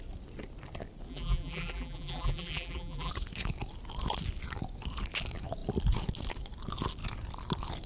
Recorded with Zoom H6 portable Recorder and native Shotgun Mic.